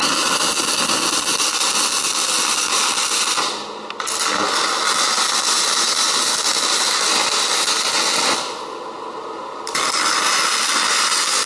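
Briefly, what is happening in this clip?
Electric arc welding on thick mild-steel plate: a loud, steady crackle and sizzle of the arc.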